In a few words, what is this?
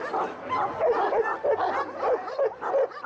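dog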